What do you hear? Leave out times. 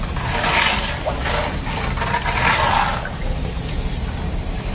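Water rushing from a high-pressure hose fed down a car wash pit drain pipe, flushing it toward the reclaim pit.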